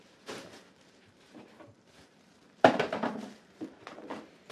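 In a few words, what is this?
plastic bag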